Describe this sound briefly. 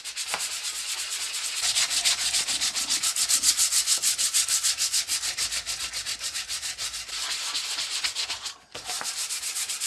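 An electric power tool's motor starting and running up to speed.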